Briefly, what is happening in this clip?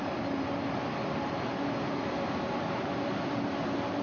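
A train running along the station tracks: steady rolling noise with a few held hum tones.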